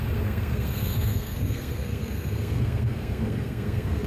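Express train coach rolling slowly, heard from on board: a steady low rumble with some wind on the microphone, and a faint high-pitched whine from about one to three seconds in.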